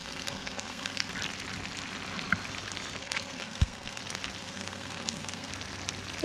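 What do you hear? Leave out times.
Hamburg steak in sauce sizzling on a hot cast-iron plate: a steady hiss with many small crackles and pops.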